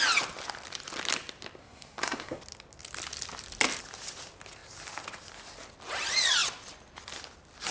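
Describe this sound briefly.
Hands unboxing an LED tube light: a cardboard box sliding open, a plastic sleeve crinkling and a padded nylon carry case being handled, in irregular rustles and scrapes.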